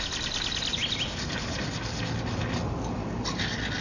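A small bird singing faintly: a fast trill of rapid, evenly spaced high notes, then a short rising chirp about a second in, over a low steady background rumble.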